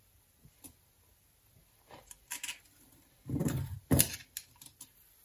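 Hand soldering of spade connectors onto an antenna loading coil's wire: small clicks and taps of the soldering iron, connectors and wire, with two louder bumps about three and a half seconds in.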